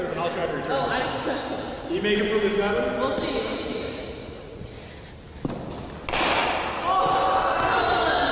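Two sharp knocks about half a second apart, a hard pala ball struck with a wooden paddle and hitting the fronton court, echoing in the large walled hall.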